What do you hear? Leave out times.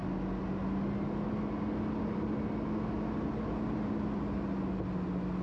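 Isuzu NPS 75/155 truck's four-cylinder turbo-diesel engine droning steadily from inside the cab as it drives, its pitch drifting slowly up and down with the revs.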